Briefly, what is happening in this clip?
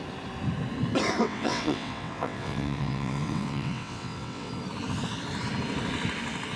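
Radio-controlled model airplane's engine and propeller heard from the ground.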